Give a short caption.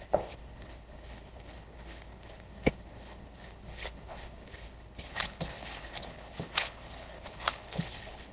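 Tart dough being pressed and kneaded by hand in a glass bowl.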